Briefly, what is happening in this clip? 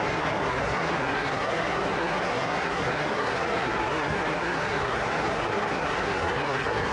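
River water rushing steadily, with a few brief low thumps.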